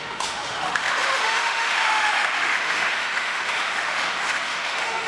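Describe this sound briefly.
A badminton rally ends with a few sharp racket strikes on the shuttlecock and short squeaks of shoes on the hardwood court.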